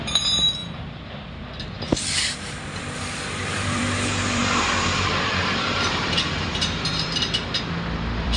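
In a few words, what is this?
motor vehicle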